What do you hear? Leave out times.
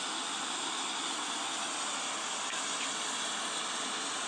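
Business jet's rear-mounted turbofan engines running steadily at ground idle: a continuous rushing noise with a high whine that does not change in level.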